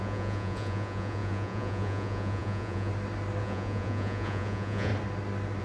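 Steady low mechanical hum of kitchen machinery, with a few faint light taps, a metal spoon touching the plate as sauce is drizzled.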